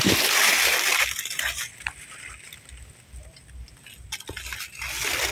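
Rustling and crunching noise with a few sharp clicks for about the first two seconds, then near quiet, with the rustling returning near the end.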